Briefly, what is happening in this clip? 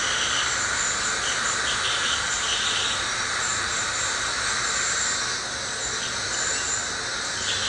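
Ultrasonic dental scaler running with its water spray: a steady high-pitched whine and hiss, broken by short irregular chattering as the tip works against heavy tartar on the teeth.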